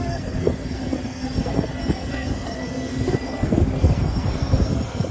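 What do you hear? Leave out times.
Britten-Norman Islander's twin piston engines and propellers running at low power on the ground, a steady drone with a held hum, heard from inside the cabin.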